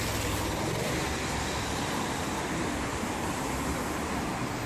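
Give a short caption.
Road traffic passing, with engine noise.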